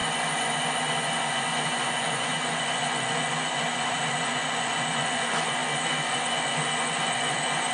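Metal lathe running steadily, its motor and drive humming with several steady tones.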